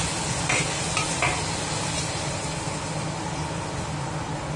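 Water spinach sizzling in a hot wok, with a metal spatula clinking and scraping against the wok a few times in the first second and a half, then a steady sizzle.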